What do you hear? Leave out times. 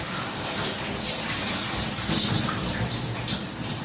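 Shower running: a steady spray of water falling, with irregular splashes and drips breaking through.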